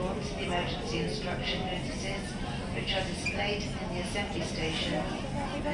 Calais, Frankreich - P&O Pride of Canterbury
Aboard the P&O ferry Pride of Canterbury, leaving Calais en route to Dover. Captain speaking and safety annoucements.
Zoom H3-VR, ambisonic recording converted to binaural, use headphones
Hauts-de-France, France métropolitaine, France